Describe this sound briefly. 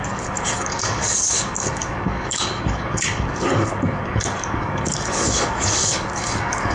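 Close-up eating sounds: chewing and mouth smacks, and fingers squishing and mixing spiced rice with broccoli and potato in a ceramic bowl. Scattered small clicks run throughout.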